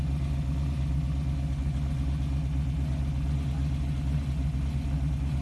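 Ford GT40 replica's 427 Cobra V8 idling steadily, a loud, deep, lumpy rumble with no revving.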